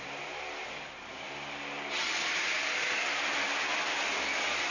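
Electric power drill running at a steady pitch, then about two seconds in a much louder, rough drilling noise starts and keeps going: holes being drilled into the floor for termite chemical injection.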